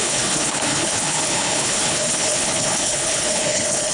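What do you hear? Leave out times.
Cookware-processing machine running on a stainless steel pot.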